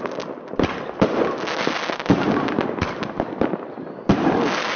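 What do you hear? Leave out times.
Svea Tripple X fireworks firing in rapid succession: a dense run of sharp bangs and crackling with hardly a break.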